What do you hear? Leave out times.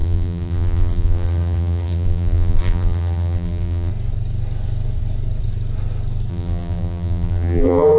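Snow blower engine running steadily as a low drone.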